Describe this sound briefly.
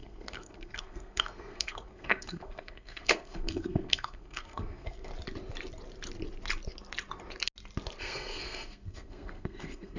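A person chewing and eating mutton paya (goat trotters in oily curry) with rice, close to the microphone. It is a dense, uneven run of sharp mouth clicks and chewing noises.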